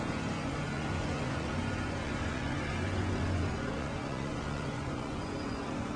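Steady low motor rumble with a deep hum, strongest in the middle and easing off about three and a half seconds in.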